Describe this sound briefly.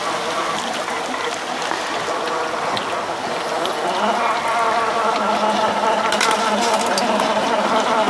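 Traxxas TRX-4 Defender RC crawler driving through shallow water: water splashing and trickling around its tyres, with a few sharp knocks.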